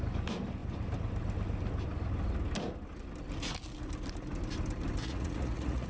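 Universal U445 DT tractor's diesel engine idling steadily, its low sound easing about two and a half seconds in. About four sharp axe blows into a wooden log stump cut through it.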